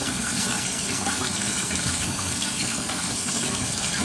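Tap water running steadily into a bathtub, heard over a video call.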